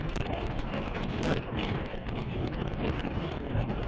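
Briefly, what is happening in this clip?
Wind buffeting the microphone of a camera in a moving car.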